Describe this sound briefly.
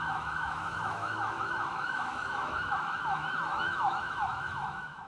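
Ambulance sirens: a slow rising and falling wail.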